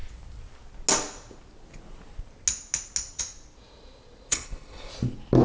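Casino chips clicking against each other as they are stacked and set down on the table: one sharp click about a second in, a quick run of four clicks near the middle, and one more a little later.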